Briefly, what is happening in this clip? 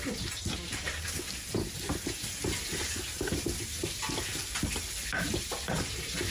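A stone pestle (ulekan) grinds and mashes a wet chilli and tomato spice paste in a stone mortar (cobek). There is continuous scraping and squelching crushing, broken by frequent, irregular sharp knocks of stone on stone.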